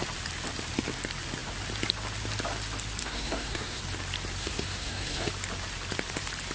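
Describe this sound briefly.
Steady rain falling, with many separate drops ticking sharply close by, over a low steady hum.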